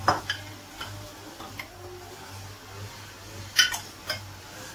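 A few light clicks and taps of a glass jar and kitchen utensils being handled on a counter, the sharpest a quick double click near the end, over a steady low hum.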